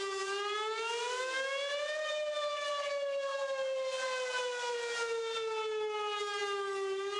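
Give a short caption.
Pole-mounted outdoor tornado warning siren sounding a wail, the tornado warning signal.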